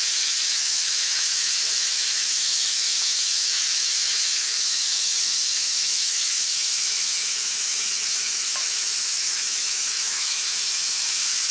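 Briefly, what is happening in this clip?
Bone-in steaks sizzling steadily in a 12-inch Lodge cast-iron skillet, with butter and garlic frying in the pan fat beside them: the final high-heat sear of a reverse sear.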